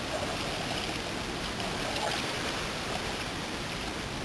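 Steady rushing noise of open water and air around a small fishing boat, with one faint short knock about two seconds in.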